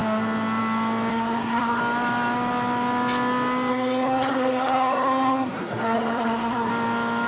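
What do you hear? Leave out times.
Honda Civic Type-R rally car's four-cylinder engine, heard from inside the cabin, pulling hard at high revs on a gravel stage.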